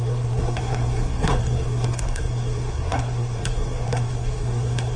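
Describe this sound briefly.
About ten sharp, irregular clicks and taps of a plastic spudging tool against the opened iPhone 4S's internal parts and connectors.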